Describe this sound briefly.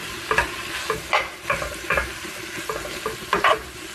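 Shredded squash, green beans and chicken sautéing and sizzling in oil in a skillet while being stirred, a utensil clicking and scraping against the pan at irregular intervals.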